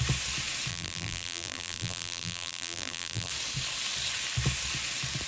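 Pig kidney slices, white onion and green onion sizzling in a nonstick frying pan while a spatula stirs them, with irregular light scrapes and knocks against the pan. This is the last quick stir of the stir-fry, the kidneys and seasonings already cooked.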